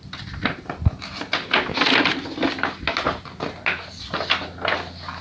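Sheets of folded paper rustling as they are handled, leafed through and unfolded, in irregular short bursts, loudest a little past one and a half seconds in.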